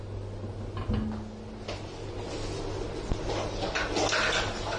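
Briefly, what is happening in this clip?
A silicone spatula stirring and lightly scraping thin chutney in a stainless steel pot.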